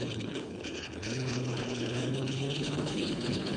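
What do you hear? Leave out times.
A car's engine working hard through a slalom run, heard from inside the car. The revs climb and drop again and again through the cone sections.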